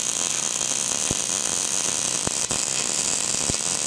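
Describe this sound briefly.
MIG welding arc laying a bead on a sheet-steel stove body.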